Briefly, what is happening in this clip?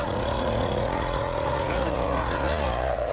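Small two-stroke engine of a motorized bicycle running under way.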